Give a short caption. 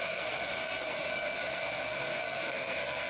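A craft heat gun switched on and running steadily: a constant rush of blown air with a faint whine. It is drying crackle paint on a glass plate, and the heat makes the finish crack.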